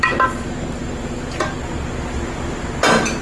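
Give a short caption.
Metal cookware clinking.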